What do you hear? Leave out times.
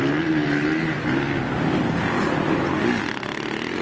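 Several small motocross bike engines revving up and down, their pitch rising and falling in waves.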